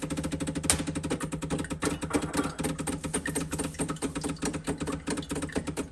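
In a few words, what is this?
espresso machine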